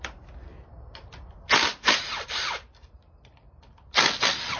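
Cordless power driver spinning out the brake caliper bolts on a motorcycle fork leg: two bursts about a second long, around two seconds in and again near the end, the motor's pitch sweeping as it runs.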